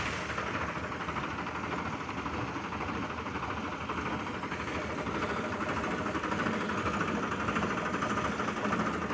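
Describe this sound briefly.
Tractor's diesel engine running steadily at a fast even beat, driving a tractor-mounted crop spray pump.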